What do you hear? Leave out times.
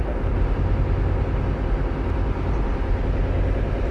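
Ship diesel engines running with a steady low drone.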